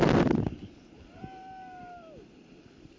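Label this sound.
whitewater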